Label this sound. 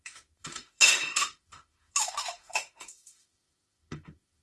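spoon and jar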